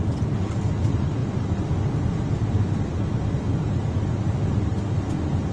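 Steady low rumble inside the cabin of an Airbus A319 taxiing after landing, its engines at idle.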